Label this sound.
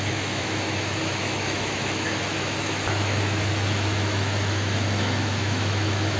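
hum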